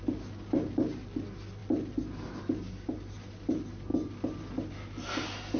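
Marker pen writing on a whiteboard: a faint string of short, quick strokes, about three a second, as a word is written out.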